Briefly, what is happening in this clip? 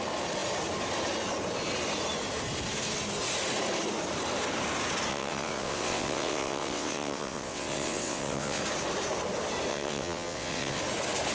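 Freight train's covered hoppers and tank cars rolling past at close range: steady rumble of steel wheels on rail with repeated clicking as the wheel sets cross rail joints.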